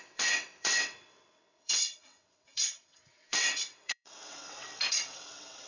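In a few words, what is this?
hammer on anvil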